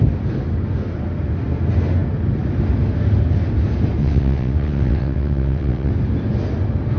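Low, steady rumble of a Class 66 diesel locomotive's two-stroke EMD V12 working at full throttle (notch 8) while hauling a heavy freight train up a grade, heard at a distance with wind on the microphone. There is one short knock about a third of a second in.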